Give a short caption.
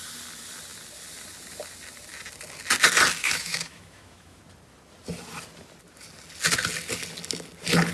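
Crunchy slime squeezed and pulled by hand, a dense run of crackling clicks.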